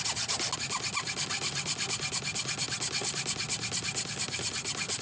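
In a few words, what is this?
saw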